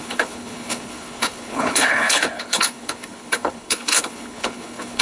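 Irregular sharp metal clicks and clinks of a wrench working a bolt on a battery-bank terminal, with a longer rasping rattle about one and a half seconds in, as the inverter cable is disconnected from the battery bank.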